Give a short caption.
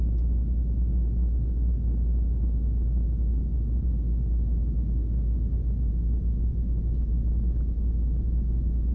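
Steady low rumble of an airliner's cabin noise, engine and airflow heard from inside the cabin during the descent.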